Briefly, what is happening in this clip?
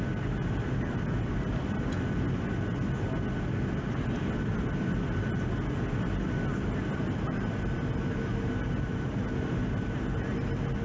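Steady cabin noise inside a Boeing 737-700 in flight: the low drone of its CFM56 engines and the rush of air over the fuselage, with a faint steady whine.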